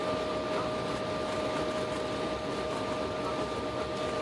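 Airliner cabin noise while rolling along the runway after touchdown: the steady rush and roar of the jet engines and airflow, with a steady high whine running through it.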